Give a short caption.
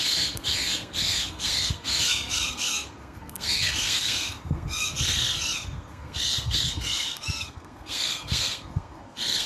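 Rose-ringed parakeet (Indian ringneck) squawking repeatedly: harsh, short screeching calls in runs of several with brief gaps between.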